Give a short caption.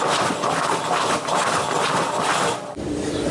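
Karate gi rustling and swishing with repeated shuto (knife-hand) strikes.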